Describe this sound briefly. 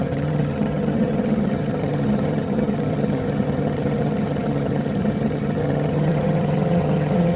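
Suzuki Bandit GSF1200S inline-four running through a DanMoto GP-style exhaust.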